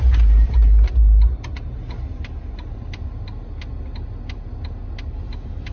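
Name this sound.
car engine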